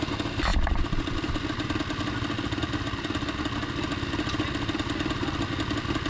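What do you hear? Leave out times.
A Yamaha Banshee two-stroke twin engine on a racing lawnmower idling steadily.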